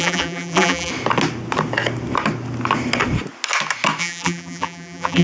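Clear plastic embossing folder being flexed and handled on a tabletop: light, irregular plastic clicks and taps, several a second.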